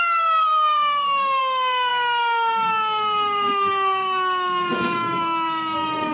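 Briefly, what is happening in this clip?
Warning siren wailing to signal an imminent ice-blasting explosion.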